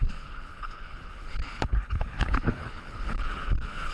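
Heavy ocean surf washing over rocks, with wind buffeting the microphone and several sharp knocks scattered through the sound.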